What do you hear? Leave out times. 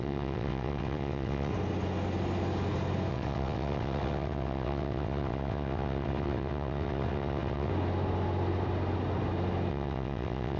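Cabover Peterbilt semi-truck's diesel engine droning steadily under way, heard from inside the cab along with road noise.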